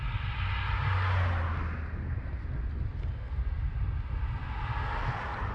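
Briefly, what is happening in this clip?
Two cars passing one after the other in the oncoming lane.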